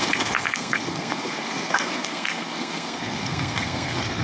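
Highbanker spray bar jetting water over mucky gravel in its aluminium hopper, a steady rush of water. Pebbles tick and clatter against the metal and the screen, a quick run of clicks in the first second and a couple more a second or two later.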